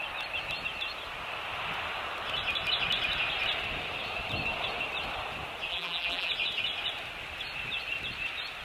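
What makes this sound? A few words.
bird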